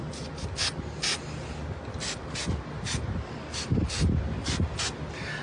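Aerosol spray-paint can sprayed in about a dozen short, quick hissing bursts, dusting paint lightly around the edge of a stencil. A few low muffled thumps come about three and a half to four and a half seconds in.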